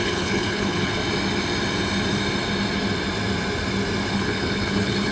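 Automatic 3-ply flat mask machine running, with mask bodies carried by conveyor belt to its ear-loop welding stations: a steady mechanical hum with several steady tones that holds level throughout.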